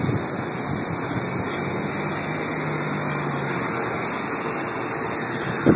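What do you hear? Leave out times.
Small electric RC helicopter's motor and rotor whining steadily with a high-pitched buzz and a rush of blade air.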